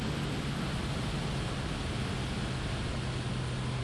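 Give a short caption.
Motorcycle engine running steadily while riding downhill, its note dipping and rising a few times, with the rush of wind over the bike.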